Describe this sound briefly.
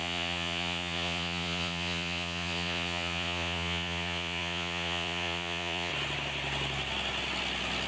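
Sawmill machinery running steadily.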